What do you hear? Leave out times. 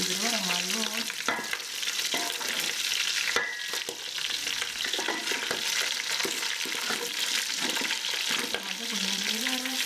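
Pieces of beef shank frying in an aluminium pot with a steady sizzle, stirred with a wooden spoon that scrapes and knocks against the metal in short clicks.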